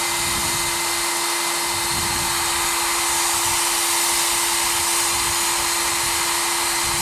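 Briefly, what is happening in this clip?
Honeybees buzzing.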